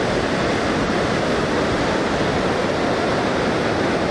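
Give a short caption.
Waterfall: a loud, steady, unbroken rush of falling water.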